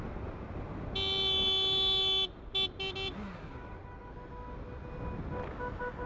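Vehicle horn sounding one long blast of about a second and a half, then two short toots. A fainter, higher horn-like tone comes and goes after that, over motorcycle road and wind noise.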